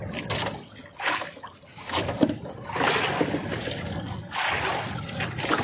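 Sea water splashing and sloshing against the hull and outrigger of a small boat, in irregular surges.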